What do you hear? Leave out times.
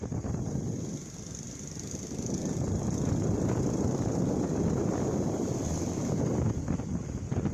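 A motor scooter riding along.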